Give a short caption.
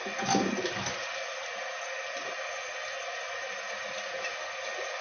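Hand dishwashing at a kitchen sink: tap water running steadily, with pans, a lid and cutlery knocking and clinking now and then as they are scrubbed and rinsed.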